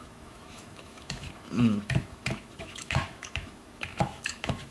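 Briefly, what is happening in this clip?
A person chewing a mouthful of beef pot pie close to the microphone.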